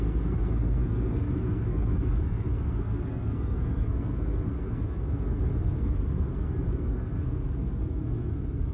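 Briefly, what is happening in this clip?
Suzuki Mehran's 800 cc three-cylinder engine and tyre noise heard from inside the cabin while driving, a steady low rumble.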